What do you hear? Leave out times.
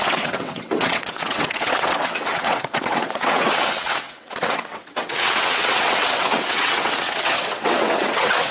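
Wrapped Tootsie Pop miniature lollipops pouring out of a plastic bag onto a heap of wrapped candy: a dense clatter of hard candies and crinkling wrappers.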